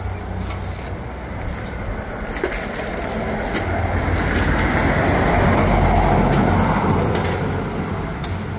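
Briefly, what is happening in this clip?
A vehicle passing by.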